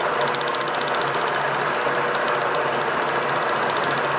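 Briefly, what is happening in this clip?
Drill press spinning a split steel shaft with sandpaper inside a steel hinge tube, sanding its bore clean.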